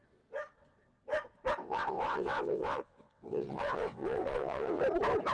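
Neighbor's dog barking: a couple of single barks, then two long runs of rapid, loud barking with a short break between them.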